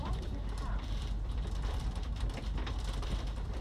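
Cabin noise inside an Alexander Dennis Enviro 500 double-decker bus on the move: a steady low rumble from the drivetrain and road, with frequent small rattles and clicks from the body and fittings.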